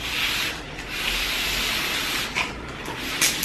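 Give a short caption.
Cardboard being handled and folded by hand, giving a dry scraping, rubbing sound.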